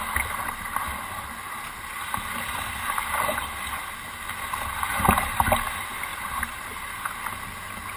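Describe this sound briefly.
A canoe being paddled slowly through lily pads, picked up from its bow: a low, steady wash of water and hull noise, broken now and then by sharp single knocks.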